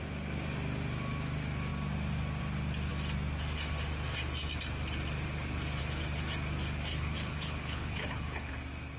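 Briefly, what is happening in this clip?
A steady low mechanical hum, like an engine running.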